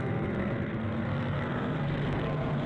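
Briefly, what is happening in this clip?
A pack of Pro Stock stock cars racing past on an oval track, their engines running at high revs.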